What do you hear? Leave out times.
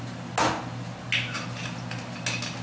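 Sharp clinks and knocks of bar tools and glassware: a metal jigger and a glass vermouth bottle striking the mixing glass and the wooden bar top. Four or five strikes.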